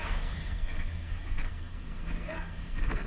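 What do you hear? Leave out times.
People's voices talking at a distance from the camera, over a steady low rumble from a handheld camera being carried while walking, with a few scattered clicks.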